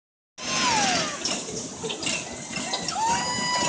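Children shrieking and shouting on a spinning carnival ride over a noisy fairground din. A squeal slides down in pitch soon after the sound cuts in, and a long, high, held scream fills the last second.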